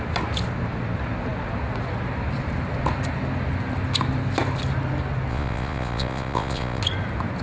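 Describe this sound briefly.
Tennis ball struck by rackets and bouncing on a hard court during a serve and rally.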